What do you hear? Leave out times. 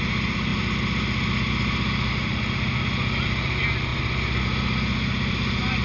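Small propeller plane's engine and propeller droning steadily, heard inside the cockpit.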